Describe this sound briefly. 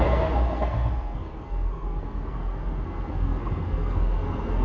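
Class 158 diesel multiple unit pulling away from a station, its underfloor diesel engines running and wheels on the rails, slowly fading as it draws away.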